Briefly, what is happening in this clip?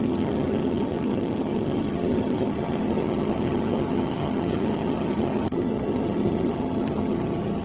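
Rothenberger electric pipe freezer running with a steady mechanical hum while its frosted freezing heads chill a multilayer pipe.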